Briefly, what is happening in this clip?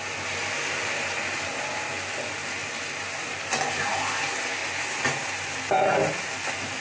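Boiled whole moong dal frying in a steel kadai of onion-tomato masala: a steady sizzle, with a steel spatula scraping and knocking against the pan as it is stirred.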